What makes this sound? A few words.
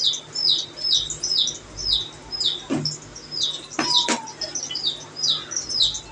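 bird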